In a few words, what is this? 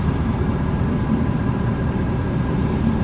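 truck engine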